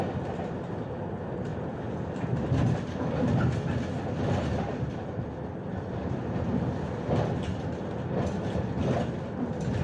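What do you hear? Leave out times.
Inside a MAZ-105 city bus under way: steady engine and road noise with a constant whine.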